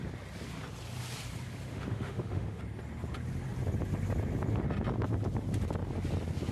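Vehicle engine running steadily with wind buffeting the microphone at an open window, while the vehicle moves slowly along a rough track. Several brief scrapes and knocks come through as roadside brush and branches touch the vehicle's side.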